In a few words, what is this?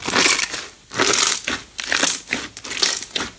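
slime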